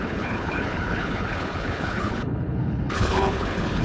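Steady rumble of vehicle engines and traffic noise from a convoy of military trucks, with its high end dropping out briefly about two and a half seconds in.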